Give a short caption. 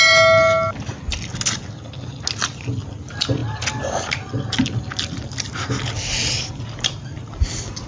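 Noodles being slurped and chewed from close up, with short wet smacks and clicks throughout.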